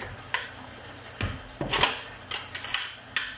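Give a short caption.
Aluminium foil baking trays being picked up, moved and set down on a counter: scattered light clicks, knocks and foil crinkles.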